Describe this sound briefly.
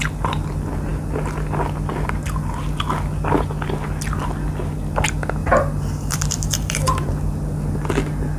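Close-miked biting and chewing of ripe mango slices: irregular mouth clicks and smacks.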